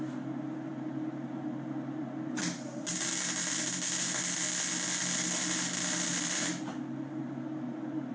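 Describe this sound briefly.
Steady electrical hum from a Lincoln AC arc welder.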